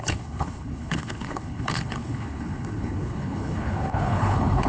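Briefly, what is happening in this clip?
Melted, sticky slime being poked and pulled by fingers in a plastic tub: a scatter of sharp clicks and pops.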